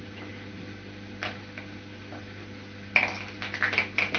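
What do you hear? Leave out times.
Kittens playing on a hard wooden floor: scattered taps and clicks of paws, claws and knocked-about toys.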